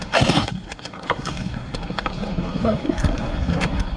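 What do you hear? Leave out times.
Airsoft gun firing full-auto bursts.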